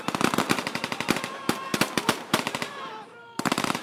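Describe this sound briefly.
Small-arms fire from a section of marines fighting through an enemy position.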